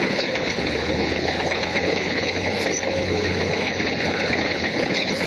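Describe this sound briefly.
Heavy diesel construction machinery working: a loud, steady engine whose pitch wanders up and down.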